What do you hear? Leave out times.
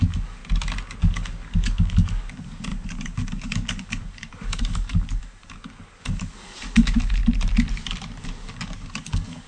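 Typing on a computer keyboard: uneven runs of key clicks with a couple of short pauses.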